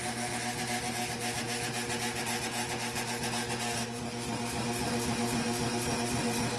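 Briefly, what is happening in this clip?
A few light clicks.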